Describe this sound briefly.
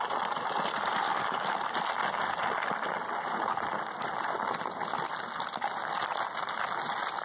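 Heavy plastic trash can, loaded with crushed asphalt and debris, being pushed along asphalt pavement: its base scrapes and grinds with a steady gritty noise full of small crackles.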